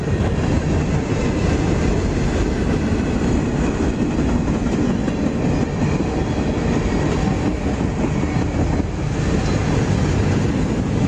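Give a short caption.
Freight train passing at close range: steady noise of its cars' wheels rolling on the rails.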